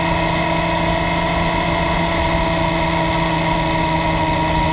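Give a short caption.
Yamaha Tracer 900's 847 cc inline-three engine running under way, its pitch swaying gently up and down with small throttle changes.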